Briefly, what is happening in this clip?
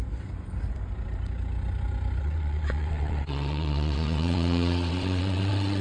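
Mitsubishi Shogun's engine and loud exhaust heard from inside the cab while driving: a steady low rumble.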